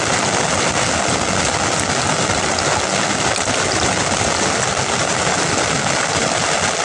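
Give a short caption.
Heavy rain falling on river water: a steady hiss with scattered drop ticks.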